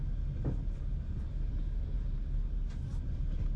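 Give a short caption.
A moving train's steady low rumble.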